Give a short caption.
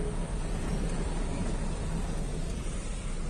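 Car driving slowly over a cobblestone street, heard from inside the car: a steady low rumble of engine and tyres on the stones, with a faint uneven rattle.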